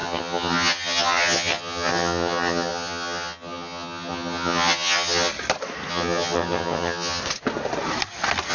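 Skateboard wheels rolling on concrete, with several sharp clacks and slaps of the deck and tail striking the ground as tricks are popped and landed.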